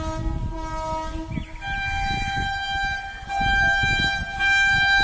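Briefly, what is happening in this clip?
Approaching Indian Railways electric locomotive sounding its horn in long blasts.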